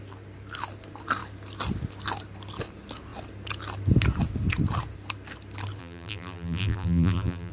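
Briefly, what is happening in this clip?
Crunching and chewing of crispy deep-fried battered food close to the microphone: many short, sharp crackles, with a steady low hum underneath.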